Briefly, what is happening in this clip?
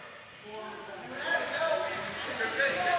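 Basketball gym during a game: a ball bouncing on the hardwood among overlapping voices of players and spectators echoing in the hall.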